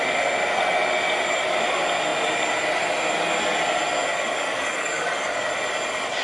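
Steady whirring of a radio-controlled scale excavator working its boom and bucket, with a faint, thin, high whine held throughout.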